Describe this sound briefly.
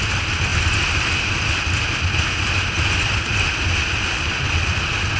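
Motorcycle cruising at highway speed: a steady rush of wind on the microphone over the low drone of the engine.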